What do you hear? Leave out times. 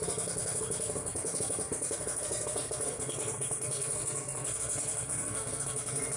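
Kawasaki Ninja 150 RR two-stroke single idling steadily through an aftermarket Akrapovič-style racing exhaust, a fast, even popping with no revving.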